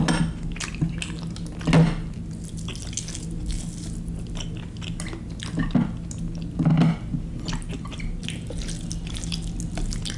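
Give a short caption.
Close-miked, wet, squishy clicking of fingers mixing rice with rajma curry on a plate, with chewing and mouth sounds, over a steady low hum.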